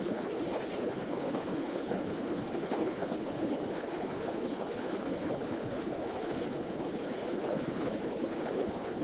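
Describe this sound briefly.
Mountain river rushing over boulders in a small white-water cascade: loud, steady water noise.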